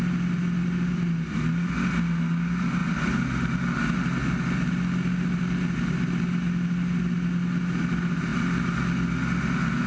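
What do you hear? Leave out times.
Piston engine of a light aerobatic propeller plane running steadily in flight, heard from inside the cockpit as a loud, unbroken drone with rushing air noise.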